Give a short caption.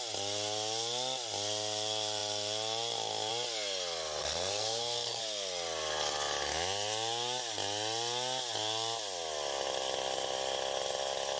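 Stihl MS070 two-stroke chainsaw ripping a coconut palm log lengthwise into planks.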